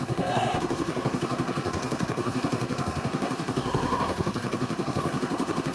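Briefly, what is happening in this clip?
A small engine running steadily at a constant speed, a low pulsing drone that does not change.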